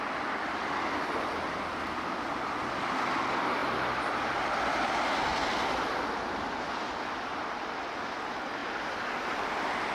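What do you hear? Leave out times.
Road traffic on a busy street: cars, vans and a lorry passing in a steady stream, the noise swelling and easing as vehicles go by.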